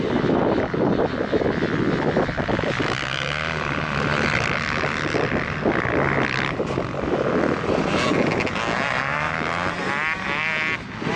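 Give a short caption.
Motocross bikes revving hard as they ride round the dirt track, the engine pitch repeatedly rising and falling through acceleration and gear changes, with more than one bike heard at once.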